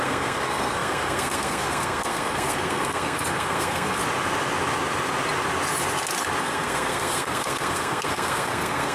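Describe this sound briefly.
Steady road and engine noise heard inside a moving car's cabin.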